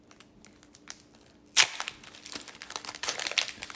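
Crinkling and crackling of a hockey trading-card pack's plastic wrapper being handled. It is fairly quiet at first, then a sharp loud crackle comes a little under two seconds in, followed by continuous rustling.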